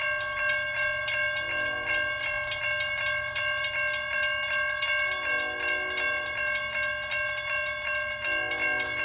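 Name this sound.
crossing bell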